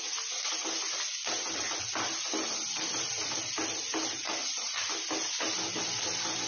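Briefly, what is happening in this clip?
Onions and curry leaves sizzling in oil in a nonstick kadai, stirred with a wooden spatula that scrapes and taps against the pan at an uneven pace.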